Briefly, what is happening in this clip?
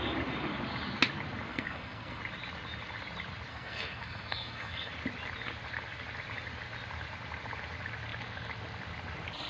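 Fish curry simmering and bubbling in an aluminium kadai over a wood-fired clay stove.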